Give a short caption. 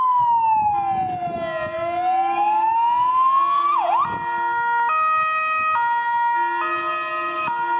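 MAN GCBA 6/40 fire engine's siren sounding as the truck approaches. It starts with a slow wail that sweeps down and back up.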